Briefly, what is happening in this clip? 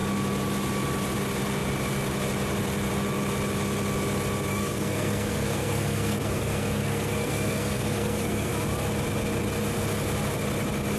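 Motorboat engine running steadily at speed, with wind noise on the microphone.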